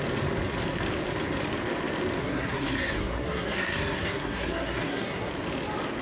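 Steady rolling rumble of a bicycle riding along an asphalt street, with wind on a bike-mounted microphone. A couple of brief faint high chirps come near the middle.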